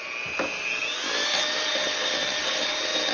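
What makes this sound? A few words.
hand mixer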